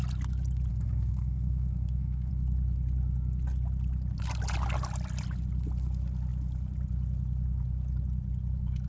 Georgioupoli, Crete, amongst the stones
small microphones amongst the jetty stones